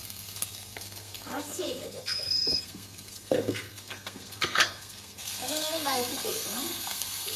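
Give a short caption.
Hot oil sizzling in a pan while it is stirred with a spoon, with a few sharp knocks of the spoon against the pan.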